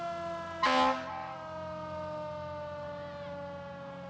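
Fire engine siren sounding one long wail whose pitch slowly falls, with a short, loud air-horn blast about a second in, over the truck's engine running.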